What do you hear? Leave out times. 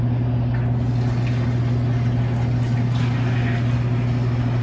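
Kitchen stove fan running on low with a steady low hum.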